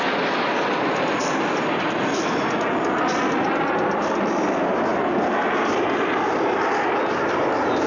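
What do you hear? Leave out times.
Loud, steady jet engine noise of USAF Thunderbirds F-16 Fighting Falcon fighter jets flying overhead.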